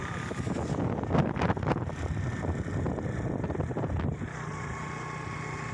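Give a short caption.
Motorcycle engine running steadily while riding along a road, with wind rushing over the microphone and swelling loudly several times.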